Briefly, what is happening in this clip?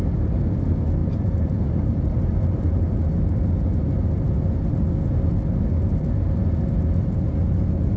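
Airbus A320-family airliner's jet engines and airflow heard from inside the cabin as the aircraft rolls along the runway: a steady, loud low rumble with a faint whine over it.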